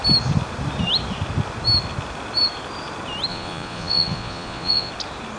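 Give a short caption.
Male common redstart calling.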